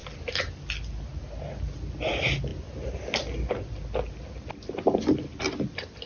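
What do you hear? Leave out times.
Close-miked chewing and wet mouth sounds of a mouthful of chicken liver curry and rice, with many scattered short clicks.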